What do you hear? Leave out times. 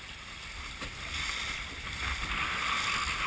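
Wind buffeting the microphone and water rushing along a sailboat's hull under way.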